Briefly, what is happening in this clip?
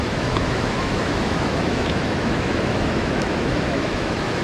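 Ocean surf breaking and washing onto the beach, a steady rush of waves with a few faint clicks over it.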